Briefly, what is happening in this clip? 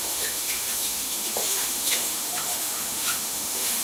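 Whole button mushrooms sizzling on a hot electric grill plate with a steady hiss, making small squeaks and whines as they cook, with scattered sharp clicks and pops.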